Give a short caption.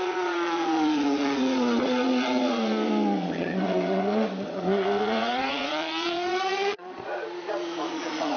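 Racing motorcycle engines running hard.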